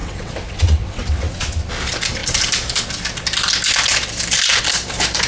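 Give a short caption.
Foil wrapper of a Pokémon Scarlet & Violet booster pack crinkling and tearing as the pack is opened.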